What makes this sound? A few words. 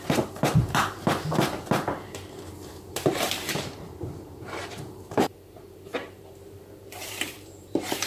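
spoon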